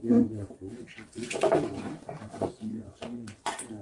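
Indistinct, low voices talking in a small room.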